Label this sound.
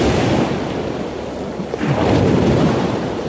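rushing noise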